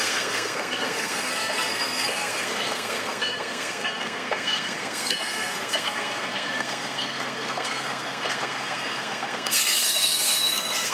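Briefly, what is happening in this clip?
Passenger cars of a train rolling past close by: steady wheel and rail noise, with sharp clicks as the wheels pass over rail joints and a thin squeal from the wheels.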